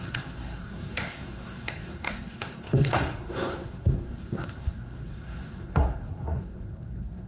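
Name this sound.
cable handling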